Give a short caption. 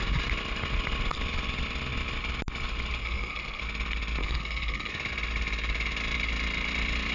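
KTM motocross bike engine, heard close up.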